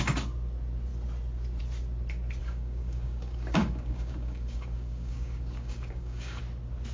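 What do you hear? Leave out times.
Small clicks and knocks of hands and items being handled at a grooming table over a steady low hum.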